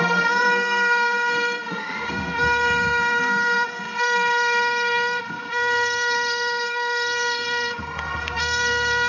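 A fan's horn held on one steady, high pitch, blown in a string of long blasts of one to two seconds each, with short breaks between.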